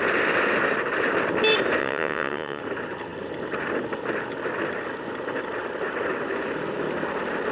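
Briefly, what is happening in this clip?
Steady wind and engine noise from a motor scooter riding in street traffic.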